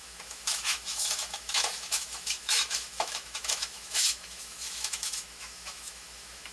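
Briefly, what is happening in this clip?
Scattered clicks, taps and light rustles of objects being handled on a drafting table, irregular and with no steady rhythm.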